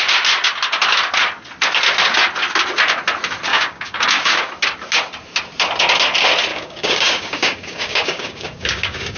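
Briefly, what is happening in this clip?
Thin titanium sheet of a portable wood-stove chimney being unrolled and worked into a pipe by hand, giving irregular bursts of metallic crinkling, scraping and sharp clicks.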